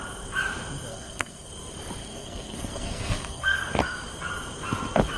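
Night chorus of crickets and other insects trilling steadily at a high pitch, with frogs calling in short bouts several times. There are a few sharp clicks.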